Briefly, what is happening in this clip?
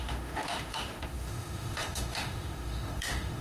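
A screwdriver fitting a small screw into a projector's plastic-and-metal housing: about ten sharp, irregular clicks, several in quick pairs, as the tip and screw catch and the parts knock together.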